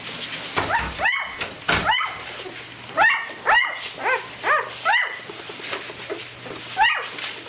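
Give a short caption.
Week-old golden retriever puppies squeaking and whimpering.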